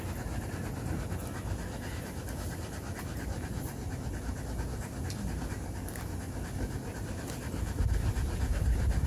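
A dog panting close by, with a few low thuds or bumps in the last couple of seconds.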